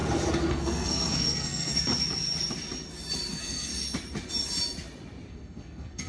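Passing train with its wheels squealing high on the rails, over a heavy rumble. Both die away after about five seconds, leaving a few sharp clicks near the end.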